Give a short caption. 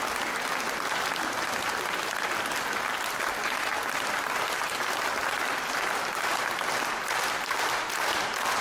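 Concert audience applauding.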